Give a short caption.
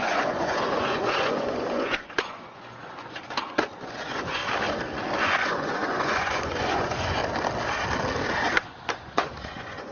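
Skateboard wheels rolling on concrete, with sharp clacks of tail pops and board landings. The sound changes abruptly several times between takes.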